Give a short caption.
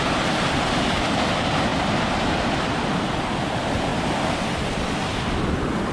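Ocean surf washing in continuously, with wind buffeting the microphone.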